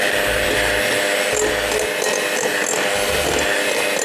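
Electric mixer running steadily, creaming butter and caster sugar for a cake batter, with a few light clicks now and then.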